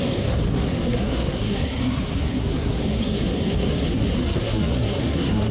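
Wind buffeting the microphone in a steady low rumble, over the hiss and wash of small waves breaking on a sandy beach.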